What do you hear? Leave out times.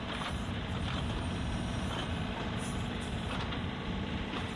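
John Deere 2038R compact tractor's three-cylinder diesel engine running steadily under hydraulic load while the backhoe's boom and bucket push against the ground to walk the tractor forward.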